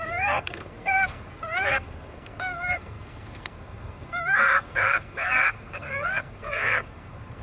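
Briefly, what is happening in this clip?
Baby macaque crying: short, wavering squealing calls that come in quick clusters of several at a time.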